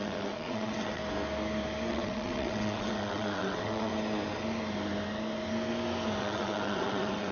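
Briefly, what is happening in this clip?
Shark upright vacuum cleaner running steadily as it is pushed back and forth over a rug, a constant motor hum whose lower tone wavers slightly with the strokes.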